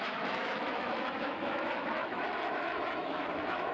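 Fighter jet's engines roaring on a low pass overhead: a loud, steady jet roar with no break.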